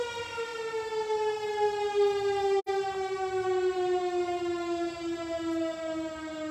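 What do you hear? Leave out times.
Mechanical warning siren winding down.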